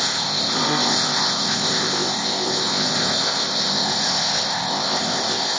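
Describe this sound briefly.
A two-stroke gas cut-off saw cuts through asphalt.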